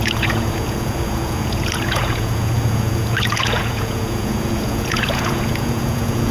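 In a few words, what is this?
water lapping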